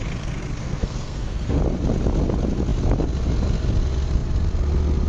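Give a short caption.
Wind buffeting the microphone, a steady low rumble.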